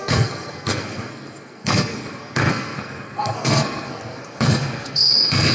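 Basketball bouncing on a hardwood gym floor, about one echoing bounce a second at an uneven pace, as in dribbling. A high squeak comes in near the end.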